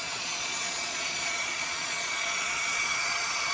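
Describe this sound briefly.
Electric motors and gearing of a Huina RC excavator whining steadily as it tracks and digs.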